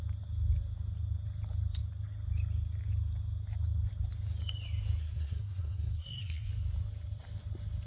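Steady high-pitched insect drone over a low rumble, with scattered small clicks and two short falling chirps about four and a half and six seconds in.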